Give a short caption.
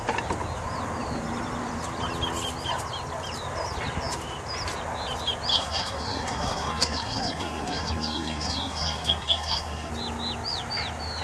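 Outdoor birdsong: many small birds chirping and twittering continuously.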